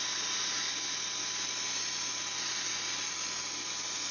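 Dental equipment running during a laser procedure: a steady, high hiss with a faint steady tone underneath.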